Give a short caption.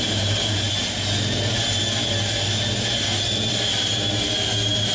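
Steady background hiss with a constant low hum and a thin, steady high-pitched whine; no distinct event stands out.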